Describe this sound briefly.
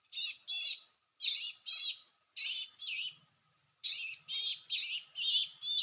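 Cinereous tits (gelatik batu) calling.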